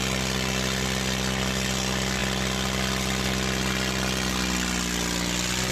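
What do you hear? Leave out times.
Diesel tractor engines running hard under load in a tug-of-war pull.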